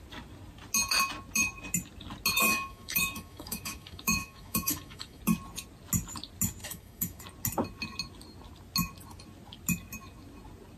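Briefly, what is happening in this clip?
Metal fork clinking and scraping against a glass bowl while scooping salad, with soft close-up chewing.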